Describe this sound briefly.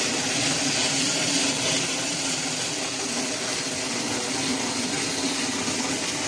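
Unit-type adhesive-tape printing machine running: a steady mechanical hum under an even whirring hiss from the turning rollers and printing units.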